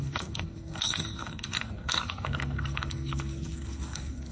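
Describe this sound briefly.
Light metallic clicking and rattling of a steel timing chain and its guide being handled and fitted on a GM 3.6L V6, with several sharp clinks standing out among the scattered ticks.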